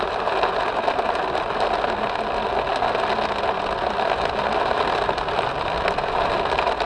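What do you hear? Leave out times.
Torrential rain drumming steadily on a car's windshield and roof, heard from inside the cabin while water sheets down the glass.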